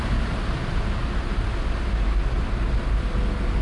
mettmann, jubiläumsplatz, straßenkreuzung - mettmann, jubilaeumsplatz, straßenkreuzung
verkehrserziehung an einer grossen straßenkreuzung, mittags
project: : resonanzen - neanderland - social ambiences/ listen to the people - in & outdoor nearfield recordings